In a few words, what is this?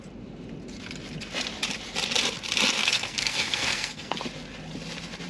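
food wrapper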